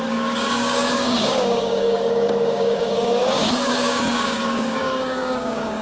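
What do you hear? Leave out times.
A vehicle engine running hard at speed over road and wind noise.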